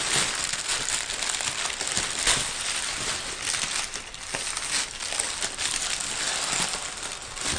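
Crumpled brown kraft packing paper being pulled out of a cardboard box, with plastic wrap around the packed pieces rustling as it is handled. It makes a continuous, irregular crinkling with sharp crackles throughout, easing off right at the end.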